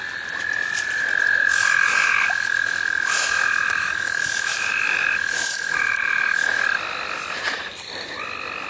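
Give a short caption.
Spring night chorus of frogs and toads.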